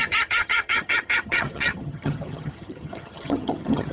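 A seabird perched on the boat calling in a quick run of about ten short calls, about five a second, stopping about two seconds in; the fisherman takes the calls as the bird saying it is hungry, after the bait. Then the wash of sea and wind.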